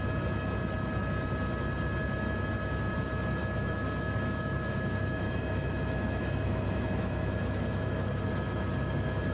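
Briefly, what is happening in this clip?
Helicopter in steady flight heard from inside the cabin: constant rotor and engine noise with a steady high-pitched whine layered over it.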